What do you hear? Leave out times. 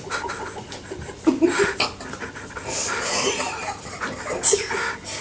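A kitten's claws scratching and scraping on wallpaper as it leaps up the wall again and again, with light thumps as it drops back to the floor.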